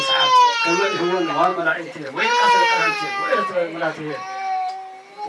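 A baby crying in three long wails, each falling slightly in pitch, over a man talking through a microphone.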